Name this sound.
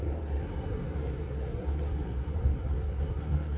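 gas burner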